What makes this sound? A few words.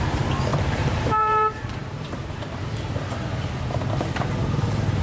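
vehicle horn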